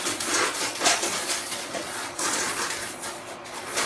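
Scissors snipping through a card-and-plastic package: a string of irregular snips and rustling.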